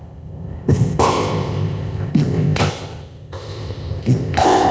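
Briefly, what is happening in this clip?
Pickleball rally: paddles striking a hard plastic ball back and forth.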